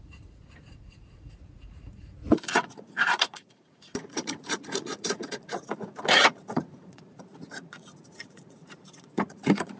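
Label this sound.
table saw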